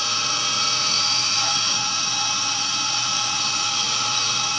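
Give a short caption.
Syil X7 CNC milling machine cutting a metal block: the spindle runs with a steady high-pitched whine over an even cutting hiss and a low hum, without a break.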